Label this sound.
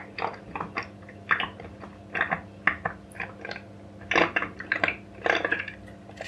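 pop-pop boat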